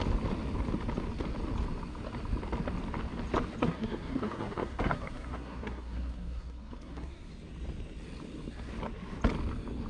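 Mountain bike riding down a rough dirt trail: tyres rumbling over the ground, with the chain and frame rattling and several sharp clacks, the loudest near the end.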